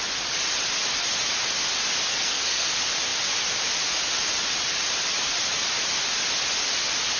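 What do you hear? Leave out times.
Loud, steady hiss of television static, like a TV tuned to no channel. It cuts off suddenly.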